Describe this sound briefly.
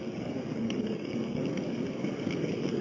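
H0 model train running, heard from a camera riding on it: a steady, dense drive and running noise from the model's motor, gears and wheels, growing a little louder, with a few faint clicks as the wheels cross rail joints and points.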